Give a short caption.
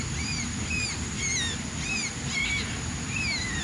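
Small songbird calling.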